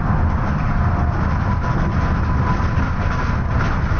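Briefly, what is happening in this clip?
Inside a moving MAN NL263 city bus.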